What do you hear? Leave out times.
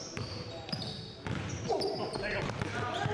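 Basketball game sounds in a gym: sneakers squeaking on the hardwood, a ball bouncing, and indistinct players' voices, all echoing in the hall.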